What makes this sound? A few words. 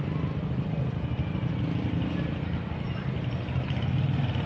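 vehicle engine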